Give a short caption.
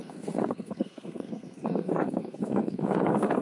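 Wind buffeting the microphone.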